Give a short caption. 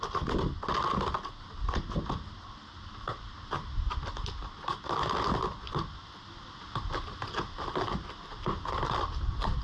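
Netherland Dwarf rabbit digging with its front claws at a corrugated-cardboard cat-scratcher roll: repeated bouts of rapid scratching and scraping with short pauses between them, muffled by a camera case.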